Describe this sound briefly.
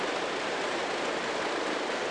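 Wright R-3350 eighteen-cylinder radial engines of a Lockheed Super Constellation running on the ground: a loud, steady, even rush of engine and propeller noise with no single beats standing out.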